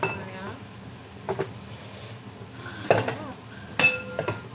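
Glass pan lid clinking against the rim of a metal frying pan about five times, each knock ringing briefly, as the lid is lifted and set back down. A brief hiss about two seconds in.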